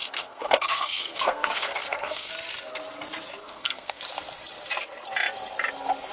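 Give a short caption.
Cups, a milk pitcher and plastic containers being handled at a drink counter: frequent short clinks, knocks and scrapes, with liquid being poured.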